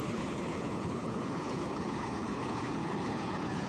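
Glacier-fed mountain river rushing, a steady, even noise of running water.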